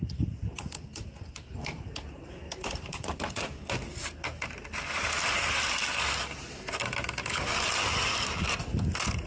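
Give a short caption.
A clear plastic food container crackling and clicking as it is handled, in a long run of sharp cracks with stretches of dense crinkling.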